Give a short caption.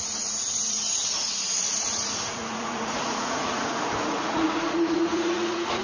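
Kintetsu 12410 series limited express electric train pulling out of the station.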